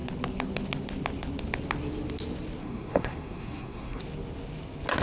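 Eggs crackling in a hot pan on a gas camping stove: many small irregular pops, a louder single pop about two and a half seconds in, and a louder burst of noise near the end.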